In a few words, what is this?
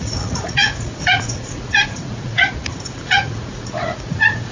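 cat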